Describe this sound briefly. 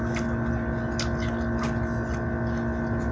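Irregular sharp mouth clicks and smacks of someone eating fruit slices, over a steady faint hum.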